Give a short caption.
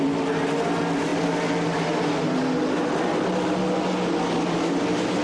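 Several winged sprint cars' V8 engines at racing speed on a dirt oval. It is a loud, continuous engine note whose pitch rises and falls as the cars circle the track.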